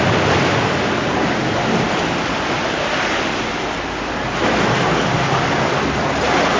Saint-Clément-des-Baleines, France - blockhaus